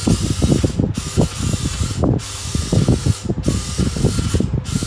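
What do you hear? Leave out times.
Small geared motor of a goggle-mounted antenna tracker's turntable, whirring and clicking in quick, irregular bursts as it swings the antennas to follow the drone.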